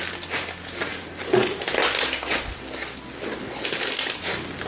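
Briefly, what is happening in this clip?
Blue bead-studded slime being squeezed, kneaded and stretched by hands in disposable plastic gloves.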